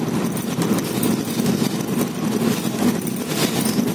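Inside the upper deck of a moving double-decker bus: the steady low rumble of its engine and road noise, with a few faint rattles.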